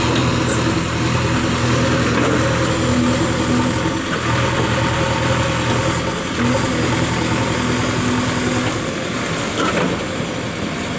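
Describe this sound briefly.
Heavy diesel engine running steadily.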